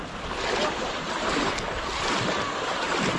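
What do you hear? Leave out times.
Water splashing and sloshing as many people wade through a shallow pond hauling fishing nets, with faint calls of people in the background.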